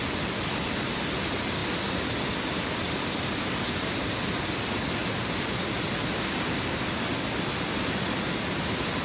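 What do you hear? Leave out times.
Hot-air balloon's propane burner firing in two long blasts.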